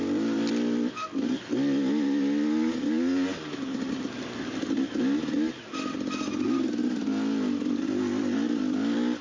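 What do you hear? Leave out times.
KTM enduro motorcycle engine pulling along a dirt trail, the revs rising and falling with the throttle, with frequent short drops in loudness as the throttle is rolled off and back on.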